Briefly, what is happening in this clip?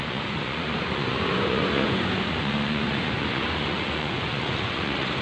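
Steady roar of road traffic on a busy city street, a continuous even noise with no single event standing out.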